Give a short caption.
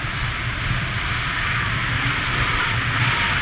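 Skis sliding and carving over packed snow in a continuous hiss, with wind rushing over the microphone while skiing downhill at speed.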